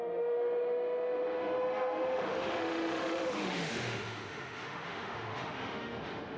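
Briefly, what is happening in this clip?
Sauber Mercedes C11's twin-turbo Mercedes M119 V8 at racing speed, the engine note climbing through the gears with drops at each upshift.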